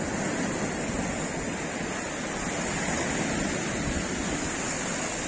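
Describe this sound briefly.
Sea surf washing on a sandy beach, a steady rush of breaking waves.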